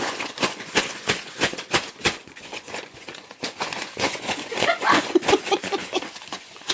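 Loose printed paper pages crinkling and rustling as a baby grabs and crumples them, in quick, irregular crackles.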